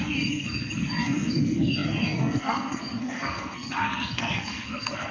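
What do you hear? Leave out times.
Assorted bird chirps and calls, short and scattered.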